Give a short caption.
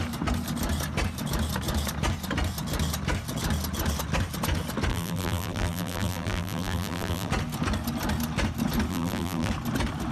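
6hp Fairbanks Morse single-cylinder stationary engine running under light load, driving a flat belt to a crosscut saw whose blade spins free.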